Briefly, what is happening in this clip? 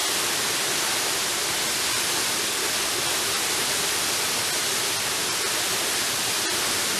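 Steady, even rush of a tall waterfall's falling water.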